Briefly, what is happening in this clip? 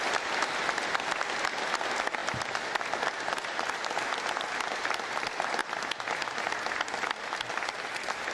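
Audience applauding.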